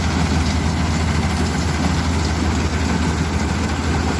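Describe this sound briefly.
Jasvir combine harvester running steadily while cutting paddy: a constant low engine drone under the even din of its header and threshing machinery.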